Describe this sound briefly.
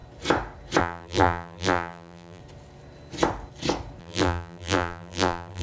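Chef's knife slicing and julienning a Korean radish on a wooden cutting board.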